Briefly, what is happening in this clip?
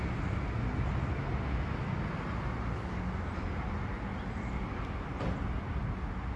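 Electric multiple-unit commuter train pulling away down the line.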